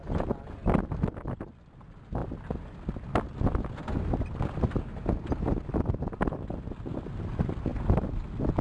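Vehicle driving along a rough gravel mountain road: a steady low rumble with wind buffeting the microphone and frequent irregular knocks and rattles as it runs over the bumps.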